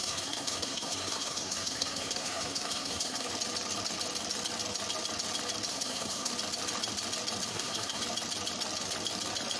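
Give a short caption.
Commercial planetary mixer running steadily, its beater churning sponge cake batter in a steel bowl.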